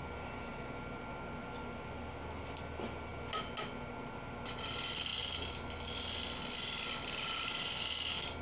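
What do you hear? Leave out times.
Wood lathe running with a steady high-pitched whine and low hum, while a bowl gouge shear-cuts the spinning wooden bowl with a hiss of shavings. The cutting hiss stops briefly a few times as the gouge lifts off.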